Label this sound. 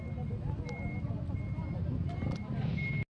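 reversing alarm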